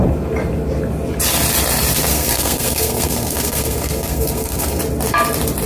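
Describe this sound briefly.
A cooking pot set down on the stovetop with a knock.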